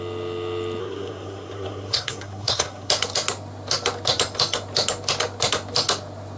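Dial tone from the handset of a 1981 GPO 782 touchtone telephone: a steady two-note hum that stops about one and a half seconds in. Then the phone's press buttons click rapidly for about four seconds as a number is keyed in.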